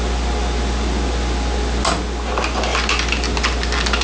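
Steady background hiss, then a sharp knock about halfway through followed by a run of light, irregular clicks and taps of things being handled on the table.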